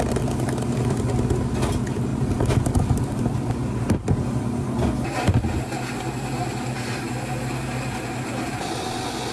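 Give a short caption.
Commercial blender motor running steadily while blending a taro smoothie.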